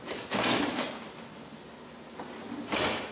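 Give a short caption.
Kitchen cabinet and dishwasher doors being shut and opened.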